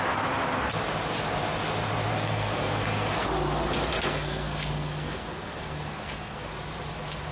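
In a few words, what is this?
truck engine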